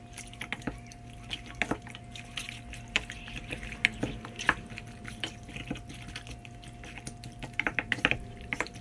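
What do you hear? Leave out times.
Wooden spatula stirring chunks of raw chicken in soy-sauce marinade in a stainless steel bowl: wet squelching and sloshing, with irregular clicks and knocks as the spatula hits the metal bowl.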